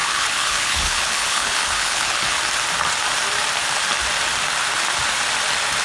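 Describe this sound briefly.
Vegetables stir-frying in a hot pan with stir-fry sauce just added.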